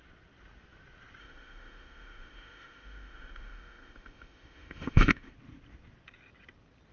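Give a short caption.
Skis sliding over packed snow with a faint steady whine.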